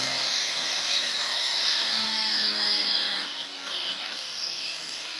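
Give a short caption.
Gas turbine of a 1968 Lotus Type 56 turbine Indy car whining as the car approaches, growing steadily louder.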